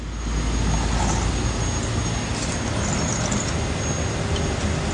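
Heavy-duty wrecker tow truck's diesel engine running steadily: a constant low rumble.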